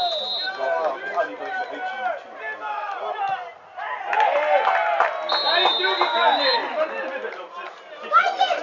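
Referee's whistle blown in a steady blast for about a second as the free kick is taken, and again about five and a half seconds in as the goal is scored. Under it, players and spectators shout and call out, loudest around the goal.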